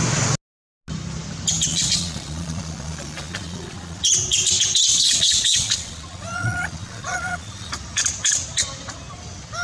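Sound cuts out briefly about half a second in. Then comes a run of short, high, bird-like calls and chirps: a rapid cluster in the middle, then a few calls that bend in pitch.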